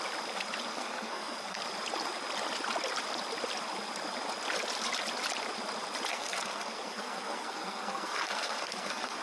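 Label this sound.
stream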